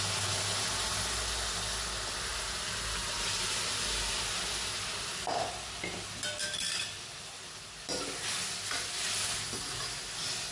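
Mutton and its hot cooking stock poured into a pan of ghee-fried coconut and spice masala, sizzling loudly as the liquid hits the hot fat, the sizzle slowly dying down. About halfway through, a metal ladle starts scraping and clinking against the pan as the curry is stirred, with fresh bursts of sizzling.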